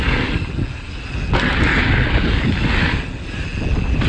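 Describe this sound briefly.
Mountain bike ridden fast over dirt trail: continuous tyre rumble on dirt and wind buffeting the microphone, dropping away briefly several times.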